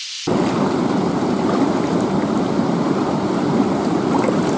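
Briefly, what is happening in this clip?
Steady rush of river water flowing over rocks.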